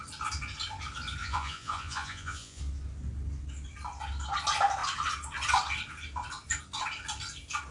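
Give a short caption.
Water splashing and trickling into a brass singing bowl in irregular bursts with short lulls.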